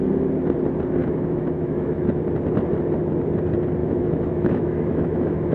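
Honda Gold Wing touring motorcycle cruising at highway speed: a steady rush of wind and road noise with a low, even engine hum.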